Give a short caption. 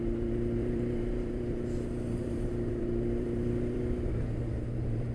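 Turbocharged Suzuki Hayabusa's inline-four engine running steadily at freeway cruising speed, heard as a constant drone through a helmet-mounted microphone.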